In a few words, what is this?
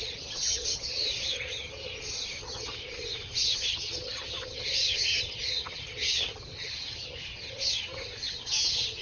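duckling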